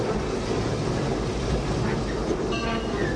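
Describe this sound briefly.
Vulcan steam locomotive running, heard from the cab: a steady rumble of the engine and wheels on the rails.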